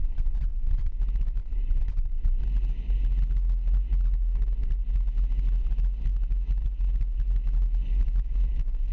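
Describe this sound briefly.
Steady low rumble of a vehicle driving slowly down a street, picked up by a camera mounted on the outside of its hood.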